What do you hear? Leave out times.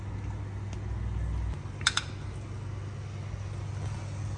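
Beef steak frying in hot oil in a nonstick pan.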